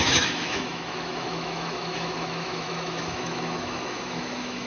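Trapezoidal roofing-sheet roll forming machine running steadily: the motor and chain-driven forming rollers hum as a steel roofing sheet feeds through. There is a brief louder rush of noise right at the start.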